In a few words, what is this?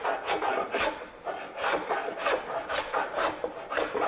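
hand plane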